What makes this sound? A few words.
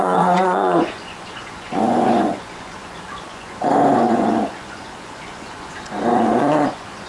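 dog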